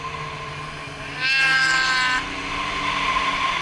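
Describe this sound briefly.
Two-stroke Polaris Switchback Assault snowmobile fitted with a Bikeman Velocity trail can exhaust, running steadily at low revs.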